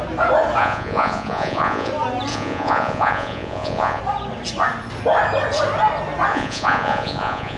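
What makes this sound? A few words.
dog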